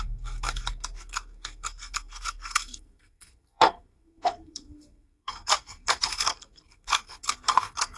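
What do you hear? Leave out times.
A snap-off utility knife cutting into the thin wall of a plastic soda bottle, with irregular crackling and scraping as the plastic gives and is handled.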